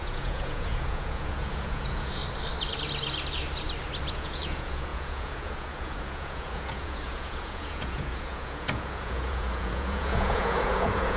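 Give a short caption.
Wooden hand loom knocking as wool is woven.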